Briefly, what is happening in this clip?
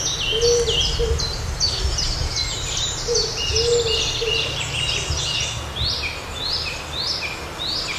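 A chorus of birds singing together, with rapid, overlapping high chirps and trills throughout.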